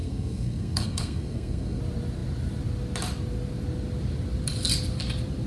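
Wooden popsicle sticks clicking lightly against each other and the tabletop as they are laid in place: a few short taps, about half a second in, near the middle and near the end, over a low steady room hum.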